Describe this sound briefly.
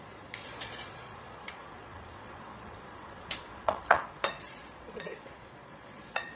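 Spatula scraping and clinking against a wok while the stir-fried vegetables sizzle.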